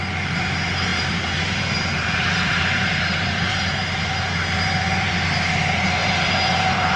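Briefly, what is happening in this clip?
A small motor running with a steady, unchanging hum under wind rush, from something moving steadily along.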